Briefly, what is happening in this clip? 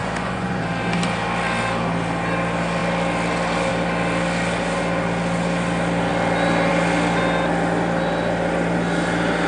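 Engine of a small ride-on tandem road roller (MUC-300) running at a steady speed as the roller drives over turf, an even hum with a strong low note.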